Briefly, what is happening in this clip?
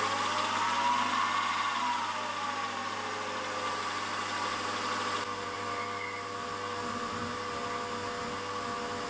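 Milling machine spindle running with a slot drill cutting into a metal conrod blank, giving a steady machine whine.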